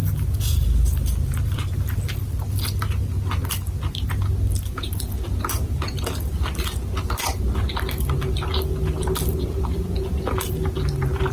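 A person chewing mouthfuls of a burger with a large cheese curd patty and fresh vegetables: faint, irregular crunching and wet chewing made of many small clicks.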